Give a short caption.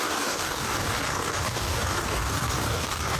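Heavy rain falling steadily on wet streets and standing water, an even hiss.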